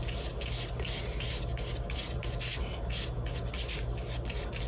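A flat paintbrush scratching back and forth as it spreads thick acrylic paint over textured paper: faint, quick, uneven strokes, several a second, over a low steady hum.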